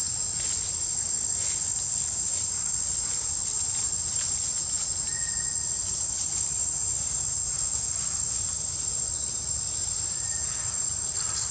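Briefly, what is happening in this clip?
A steady insect chorus of crickets or cicadas, one unbroken high-pitched whine, over a low rumble.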